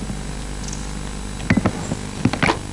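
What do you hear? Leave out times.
Steady low electrical hum with scattered faint clicks and taps.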